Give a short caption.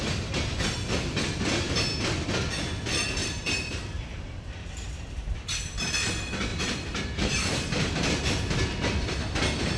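Freight train's covered hopper cars rolling over railroad diamond crossings.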